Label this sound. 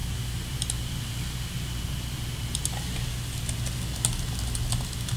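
computer keyboard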